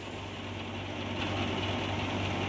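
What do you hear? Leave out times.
Wheat thresher running steadily under power: a continuous mechanical drone with a rushing hiss of straw and chaff being blown out.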